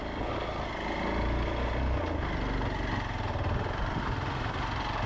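Motorcycle engine running at low speed while the bike rides over a broken, stony dirt track, a steady rumble with rattling from the rough surface.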